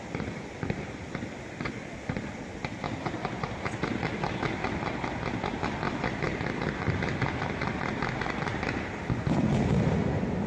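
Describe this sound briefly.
Fireworks display.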